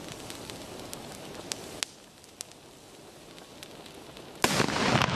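Chiarappa Pitbull firecracker (banger): its lit fuse hisses and sputters with small crackles, then near the end it goes off with a single loud bang that rings on for about a second.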